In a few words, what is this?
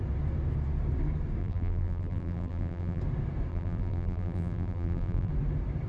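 wheel loader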